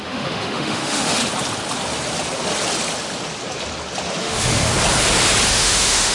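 Water rushing and splashing around a camera mounted at the waterline of a moving inflatable boat, with the sound changing as it dips under the surface and back up; it is loudest about four and a half seconds in.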